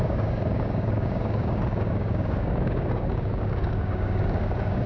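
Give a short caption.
Suzuki Intruder 1400's V-twin engine running steadily under way.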